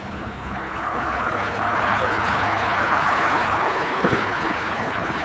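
Night street ambience with a motor vehicle passing: a rushing noise that swells for a few seconds, peaks midway, then eases off.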